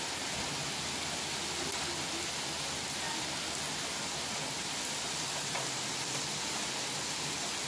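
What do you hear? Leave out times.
Heavy rain falling steadily, an even hiss of rain on grass and pavement, with a few sharp, louder drop hits now and then.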